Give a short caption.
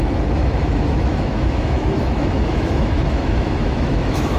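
Open steel freight wagons of a long goods train rolling past on the track.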